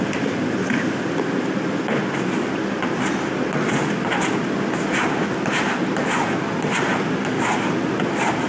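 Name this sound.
squeegee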